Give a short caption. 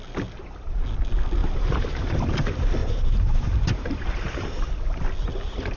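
Choppy water slapping against a bass boat's hull, with scattered small knocks.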